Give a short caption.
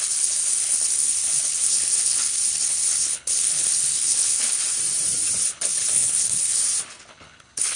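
Graco airless spray gun with a 310 fine-finish tip spraying paint at around 1300 psi: a steady loud hiss, broken by a few brief gaps where the trigger is let off between passes.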